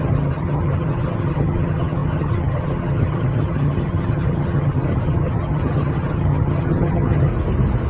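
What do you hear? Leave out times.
Car driving, a steady low rumble of engine and road noise whose low hum shifts a little in pitch as the speed changes.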